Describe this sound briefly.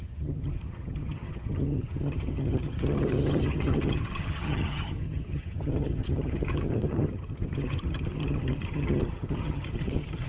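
Mountain bike descending a dirt and gravel trail at speed: tyres crunching over the ground, with frequent sharp rattles and clacks from the bike over bumps. Wind buffets the camera microphone in a steady low rumble.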